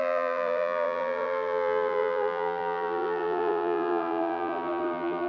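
Civil defense siren winding down: one long wailing tone whose pitch falls slowly and steadily.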